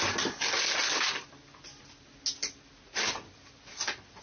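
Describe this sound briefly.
A sheet of paper rustling and crinkling as it is handled.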